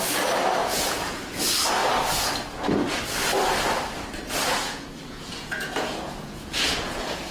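Steel notched trowel scraping and combing cement tile adhesive across a concrete floor, in a series of irregular scraping strokes.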